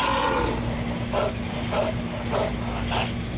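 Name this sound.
wild animal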